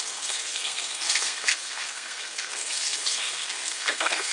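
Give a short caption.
Soft wet smearing and scraping as wood glue is brushed along the grooved joints between wooden boards.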